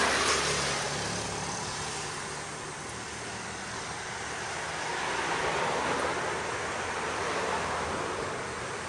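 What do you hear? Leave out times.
Road traffic.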